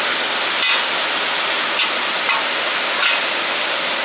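Oyster omelettes sizzling steadily on a hot flat iron griddle, with a few short clicks of a steel spatula against the griddle.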